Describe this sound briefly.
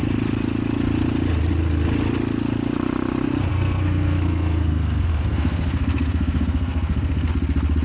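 Supermoto motorcycle engine running under way, its note rising and falling several times as the throttle opens and closes.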